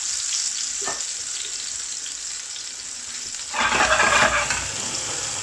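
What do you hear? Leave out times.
Chopped garlic sizzling in hot oil and butter ghee in an aluminium frying pan: a steady high hiss that slowly fades.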